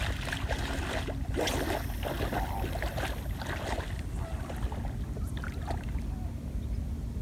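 Wind buffeting the microphone with a steady low rumble, over crackling, splashing shallow water at the shoreline that is busiest in the first two seconds and then dies down.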